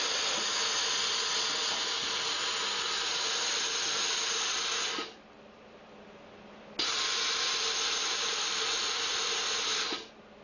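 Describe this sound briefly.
MACPI 335.49 fabric edge fold-over machine running, its belt drive feeding fabric through, with a loud, steady, noisy whirring.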